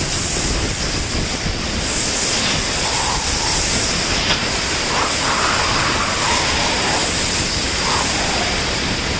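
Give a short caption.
Hurricane wind and driving rain: a loud, steady rushing with gusts buffeting the microphone.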